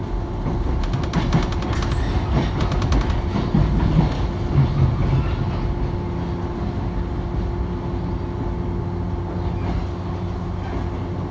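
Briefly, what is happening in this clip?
Bantan Line local electric train running along the track, heard from inside the carriage: a steady motor hum over low rumbling wheel and rail noise.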